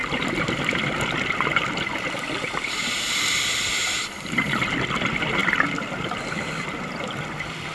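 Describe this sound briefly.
Scuba diver breathing through a regulator underwater.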